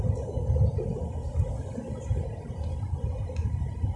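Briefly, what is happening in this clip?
Cabin noise inside an easyJet Airbus A320-family airliner on descent: a loud, steady low rumble of engines and airflow.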